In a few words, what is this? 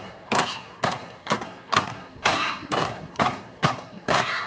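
bucket drums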